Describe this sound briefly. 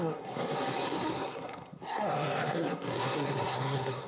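Tiger roaring: a series of long, rough, growling roars with short breaks between them.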